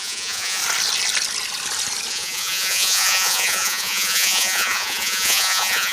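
Cold water from a garden hose at full flow gushing and splashing onto hydrogel beads in a plexiglass tank. It grows louder about half a second in and cuts off suddenly near the end.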